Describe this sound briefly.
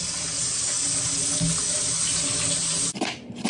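Kitchen tap running into a stainless-steel sink after a single thump.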